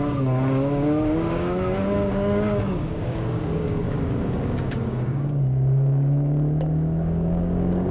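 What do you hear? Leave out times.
Fiat Punto Abarth's turbocharged four-cylinder engine heard from inside the cabin on track, revving up through the gears and falling back for braking several times, over steady road and tyre noise.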